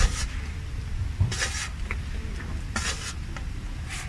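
Metal filler knife scraping two-part body filler around a mixing board, working the hardener in. Faint scraping strokes about every second and a half.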